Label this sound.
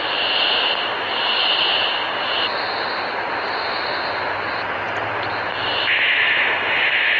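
shortwave radio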